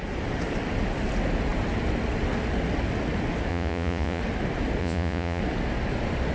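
Steady outdoor rushing noise, even throughout, with no distinct events.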